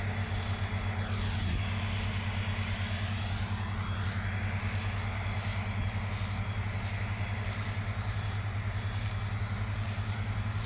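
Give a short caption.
Torum 780 combine harvester running at work, a steady low diesel drone.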